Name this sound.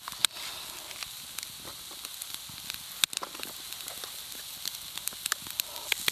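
campfire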